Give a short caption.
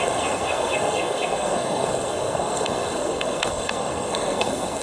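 Outdoor marsh ambience with a steady noise bed.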